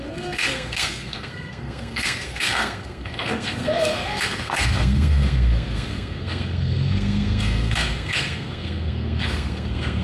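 Homemade pole pruner made from adapted Tramontina shears, its metal blades clacking as it is worked in the tree: sharp clacks, mostly in pairs a little under half a second apart, several times over. A low rumble about four and a half seconds in.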